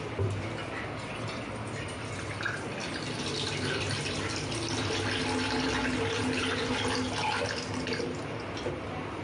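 Water poured in a thin stream from a steel cup into an aluminium pressure cooker, splashing into its base around the coconut: the water for steaming. A short knock about half a second in, and the pouring runs from about three seconds in until near the end.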